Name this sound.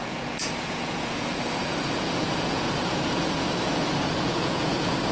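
hot air gun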